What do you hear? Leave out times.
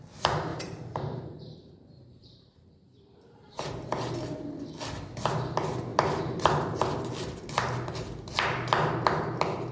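Chef's knife chopping cabbage on a wooden cutting board.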